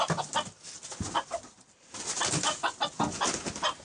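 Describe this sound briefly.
Two roosters fighting: two bursts of rapid wing flapping and scuffling with some clucking. It is a pecking-order fight between a newly introduced young rooster and the resident cock.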